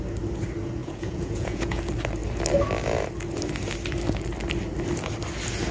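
Rabbit chewing banana close to the microphone: many quick small wet clicks and smacks, over a faint steady hum, with one louder brief noise about three seconds in.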